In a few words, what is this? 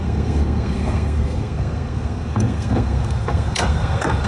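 car engine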